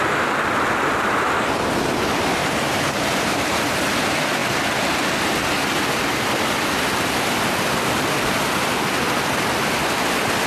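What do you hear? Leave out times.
Steady rush of a mountain creek and waterfall cascading over rocks, with shallow water running close to the microphone.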